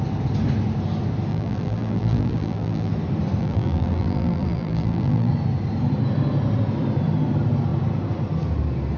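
Mercedes-Benz Citaro city bus driving along, heard from inside the passenger cabin: a steady low drone of engine and road noise.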